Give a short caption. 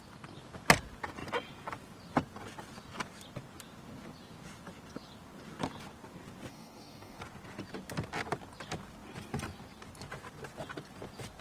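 Plastic dashboard trim panel being wiggled and pulled loose by hand: scattered plastic clicks and rattles.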